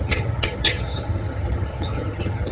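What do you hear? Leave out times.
A spoon clinking and scraping against a ceramic mixing bowl while working a thick mashed sweet potato dough, with irregular sharp clinks several times over.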